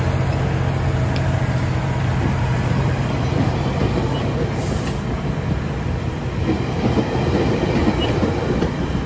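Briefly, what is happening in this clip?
A GO Transit diesel locomotive's engine hums steadily and low as the train passes close by.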